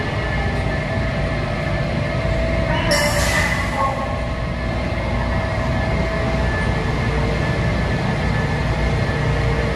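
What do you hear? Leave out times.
Washington Metro railcars running in the underground station: a steady low rumble with a whine of several steady tones from the electric propulsion.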